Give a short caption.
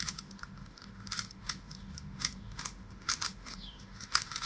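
Rubik's brand 3x3 cube, a stiff-turning 30th Anniversary edition, being turned by hand.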